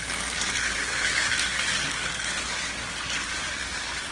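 Thomas & Friends motorized toy trains, Thomas and Merlin, running on plastic track: a steady whirring and rattling of their small motors, gears and wheels.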